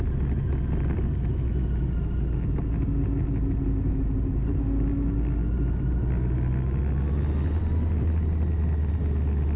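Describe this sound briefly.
2008 Kawasaki Z750's inline-four engine running while the bike is ridden, its note stepping up and down in pitch a few times as the throttle and gears change.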